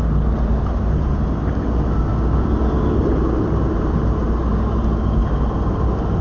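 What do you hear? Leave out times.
Boat engine running steadily with a low drone.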